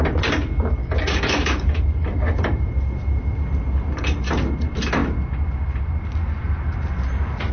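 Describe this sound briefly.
Steel transport chains clanking and rattling in several short bursts as they are handled and tightened around wooden cable reels on a flatbed trailer, over a steady low rumble.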